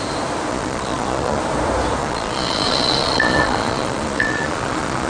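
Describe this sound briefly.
Soft breathing of someone exercising.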